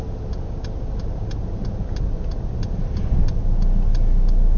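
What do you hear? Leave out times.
Inside a manual-gearbox Mercedes hatchback, the engine runs with its revs rising and falling as the learner works the clutch and accelerator on a downhill slope, trying to move off for a reverse park. A steady, evenly spaced ticking, typical of the indicator relay, runs over the engine sound.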